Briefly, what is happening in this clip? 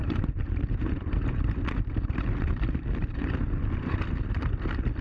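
ATV engine running steadily while riding a rough gravel trail, with frequent rattles and knocks from the bumpy ride.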